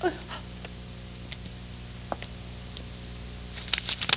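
A brief pained whimper from a woman whose foot is being examined, falling in pitch. Then come a few faint scattered clicks and, near the end, a short burst of rustling and handling noise from cloth and hands, all over a steady low hum.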